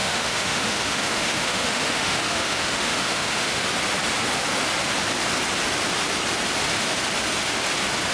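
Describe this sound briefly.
Creek water rushing over rocks and a small cascade, a steady rush of white water.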